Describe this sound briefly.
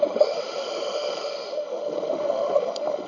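Scuba diver breathing through a regulator underwater.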